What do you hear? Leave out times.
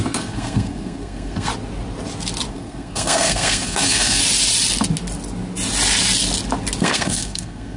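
Kitchen handling sounds at a stainless-steel sink: ceramic bowls being moved and set down, making scattered knocks and clinks.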